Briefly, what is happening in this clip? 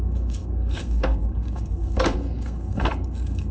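Hands patting and pressing chopped dried beef onto a soft cream cheese ball.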